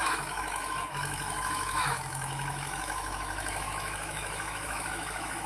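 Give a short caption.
A farm tractor's diesel engine running hard under heavy load as it strains to pull a trolley heaped with sand through soft ground.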